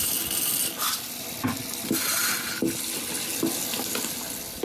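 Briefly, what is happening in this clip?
Tap water running into a plastic tub of small cast silver bars and pieces, the metal clinking and rattling in many sharp ticks as the pieces are stirred.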